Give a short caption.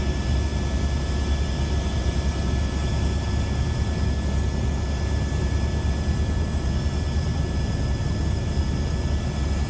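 Aircraft cabin noise on final approach: the engines' steady loud low drone heard from inside the plane.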